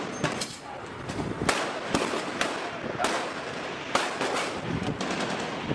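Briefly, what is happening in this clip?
Large-calibre rifle gunfire.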